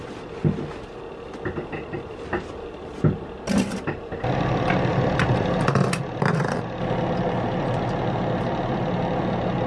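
Light clicks and rubbing as plastic fuel-filter parts are wiped and handled. From about four and a half seconds in, a small electric space heater's fan runs with a steady whir, and the parts click against each other a few times over it.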